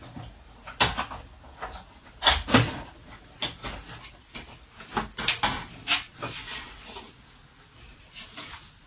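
Irregular clicks, taps and short rustles of paper and crafting tools being handled, the loudest about a second in and again around two and a half to three seconds in.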